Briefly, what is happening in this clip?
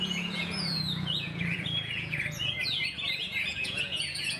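Oriental magpie-robin singing a fast, dense run of whistles, slurred glides and chirps, over many other competing songbirds singing at once. A low steady hum lies underneath.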